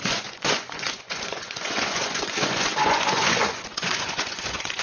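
Plastic packaging crinkling and rustling irregularly as hands dig through a plastic shopping bag and lift out an instant-noodle packet.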